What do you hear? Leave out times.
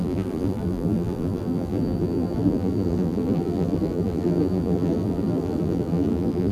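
Rumble of a narrow-gauge forest railway train, hauled by the Amemiya No. 21 steam locomotive, running on the track. It grows steadily louder.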